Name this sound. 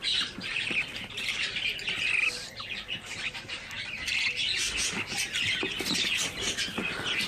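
budgerigar chick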